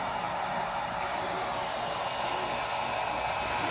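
Steady faint hiss of background room noise, with no distinct event.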